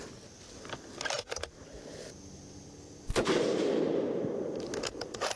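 A single unsuppressed shot from a Sig Cross rifle in .308 Winchester with a three-port muzzle brake, about three seconds in, followed by a long rolling echo. A few short sharp clicks come about a second in and again near the end.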